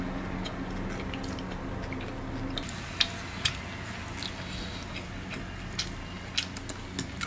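Close-up mouth sounds of someone biting into and chewing a thin-skinned dumpling, with a few short, sharp clicks scattered through.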